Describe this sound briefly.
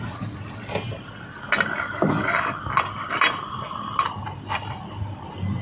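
Cooking dishes and utensils clinking and knocking together.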